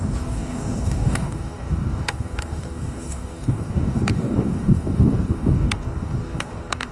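Wind buffeting the microphone as an uneven low rumble, with a handful of sharp clicks scattered through it, several in quick succession near the end.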